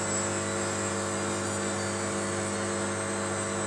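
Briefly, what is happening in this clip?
Washing machine drum spinning down: a motor whir with a steady hum and a high whine that slowly falls in pitch, getting gradually quieter.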